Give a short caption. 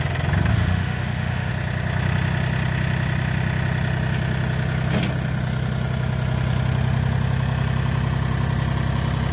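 Mahindra 3525 tractor's three-cylinder diesel engine idling steadily.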